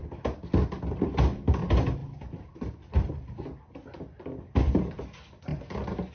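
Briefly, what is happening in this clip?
Heavy, irregular footsteps and knocks as two men haul a gas water heater tank up a staircase, the tank bumping on the steps, mixed with grunts and straining breaths.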